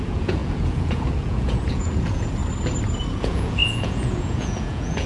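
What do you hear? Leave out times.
Steady low rumble of street traffic, with faint ticks of footsteps on pavement.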